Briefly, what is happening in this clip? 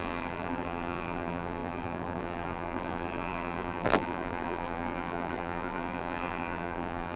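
Double-stack intermodal freight train's well cars rolling past close by, a steady rumble of wheels on rail.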